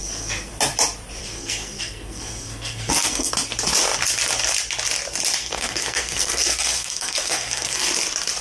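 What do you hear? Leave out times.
A few sharp knocks of things being set down on a tabletop.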